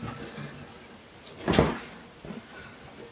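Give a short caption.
Hands working a metal rack-mount case.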